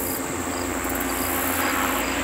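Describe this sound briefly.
Propeller engines of the Goodyear airship Wingfoot One, a Zeppelin NT, droning steadily as it flies past overhead.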